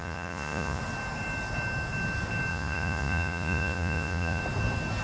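Diesel freight locomotive approaching: a steady low engine rumble that slowly grows louder, with two thin steady high tones running over it.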